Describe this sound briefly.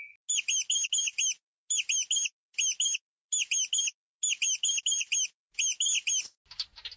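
A run of different animal calls.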